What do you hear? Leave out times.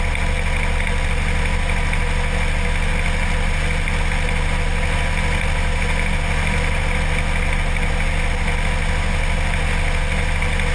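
Kolb ultralight aircraft's engine droning steadily in flight, heard from on board.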